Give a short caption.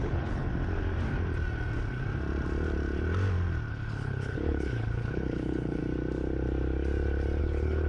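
Hawk 250 dual-sport motorcycle's single-cylinder engine running while riding across rough ground.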